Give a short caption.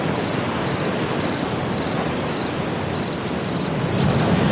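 Crickets chirping in a steady, evenly pulsing trill.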